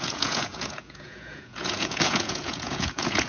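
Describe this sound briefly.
Clear plastic zip-top bag crinkling and rustling as hands pull its seal open and handle it, with two short lulls.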